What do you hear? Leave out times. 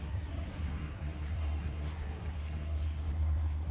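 Outdoor ambience.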